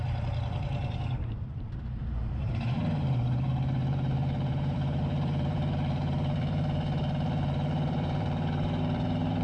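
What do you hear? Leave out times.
Pickup truck engine running as it tows a loaded trailer down the road, with steady tyre and road noise.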